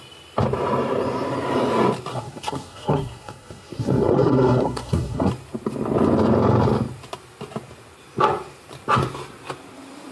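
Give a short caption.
Plastic pulsator in a semi-automatic washing machine's wash tub being turned and handled by hand, giving irregular bursts of rumbling, grinding noise with a low hum.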